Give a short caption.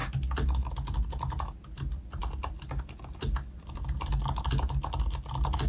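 Steady, quick typing on an mStone Groove F mechanical keyboard with fully lubricated silent red switches (35 g): a dense run of quiet keystrokes.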